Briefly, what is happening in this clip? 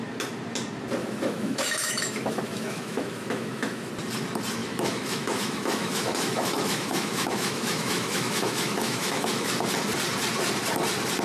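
Hammer driving nails into a boot's rubber heel lift and heel stack, a long run of quick light strikes.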